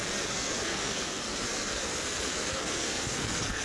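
Whitewater rushing steadily over rocks in a small rapid and waterfall: a loud, unbroken rush of water. Faint calls or voices rise over it in the second half.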